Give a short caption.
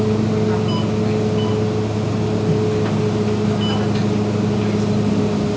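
Vehicle engine running with a steady low hum, heard from inside the vehicle.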